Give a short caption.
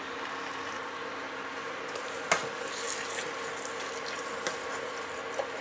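Potato masher pressing and working boiled vegetables and masala in a nonstick pan: soft squelching with a few sharp clicks of the metal masher knocking the pan.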